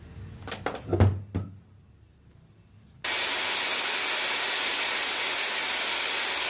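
A few handling knocks, then a Makita angle grinder switched on about three seconds in and running at full speed with a steady high whine. Its freshly fitted carbon brushes are bedding in against the commutator, which cuts down the sparking.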